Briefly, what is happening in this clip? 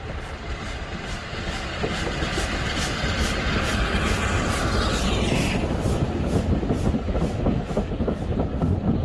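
A steam train approaching and passing close by.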